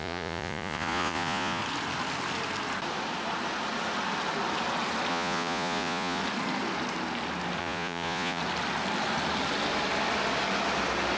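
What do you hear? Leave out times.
Street traffic noise.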